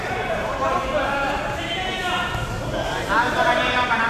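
Indistinct talking by several people at once, with no clear words, and one voice rising in pitch a little after three seconds in.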